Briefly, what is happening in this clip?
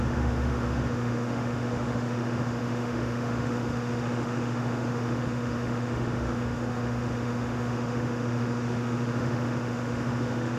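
Steady electrical-sounding hum: a constant low tone with fainter higher overtones over an even hiss, unchanging throughout.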